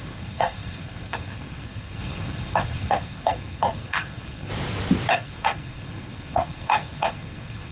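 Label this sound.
clicks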